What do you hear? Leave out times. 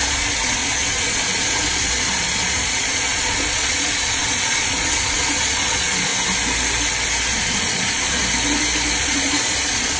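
Water running steadily from a tap into a sink.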